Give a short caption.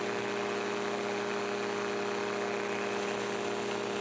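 Gyroplane's engine and propeller running at a steady, even drone in level flight, heard on board the aircraft.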